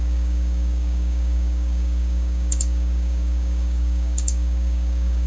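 Two quick double clicks of a computer mouse, about a second and a half apart, over a faint steady electrical hum.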